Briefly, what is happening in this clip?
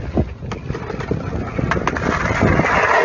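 Skateboard wheels rolling over asphalt, with wind buffeting the microphone.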